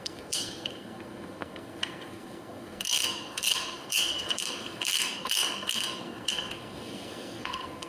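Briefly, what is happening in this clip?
Hand ratchet tightening the bolts that join a brake caliper to its mounting bracket.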